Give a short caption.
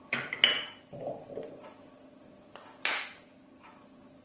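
Eggs cracked one after another over a porcelain bowl with a metal table knife: scattered sharp taps and clinks of the knife on the shells and the bowl.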